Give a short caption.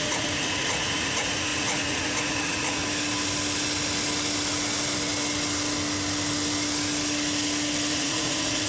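Loud steady machinery noise of an aluminium casting machine in a foundry.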